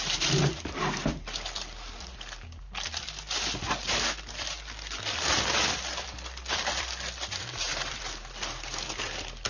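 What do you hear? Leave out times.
Tissue paper crinkling and rustling as a shoe is unwrapped from it.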